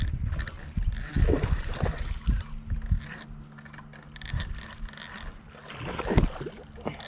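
Shirt fabric rubbing and flapping against a chest-mounted camera, with low wind rumble on the microphone in the first few seconds and a few sharp knocks, while a lure is cast and reeled in on a spinning reel. A faint steady hum runs through the middle.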